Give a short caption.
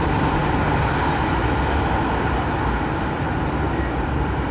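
City road traffic noise: a steady rush of engines and tyres.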